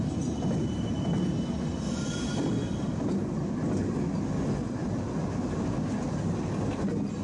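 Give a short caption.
Norfolk Southern freight train passing close by.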